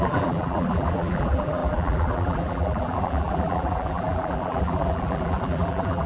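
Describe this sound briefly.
Keisei electric commuter train running, heard from inside the car.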